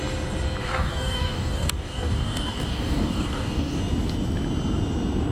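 Electric ducted fans of a four-engine RC Airbus A380 model running steadily in flight: a steady whine over a low rushing haze.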